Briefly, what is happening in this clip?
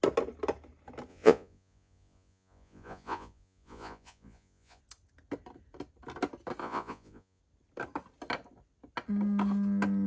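Paper and card pieces handled and shuffled by hand, with scattered rustles and light taps.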